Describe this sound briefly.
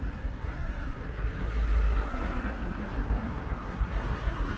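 Urban road traffic: a steady rumble of cars on the street, swelling several times as vehicles pass by.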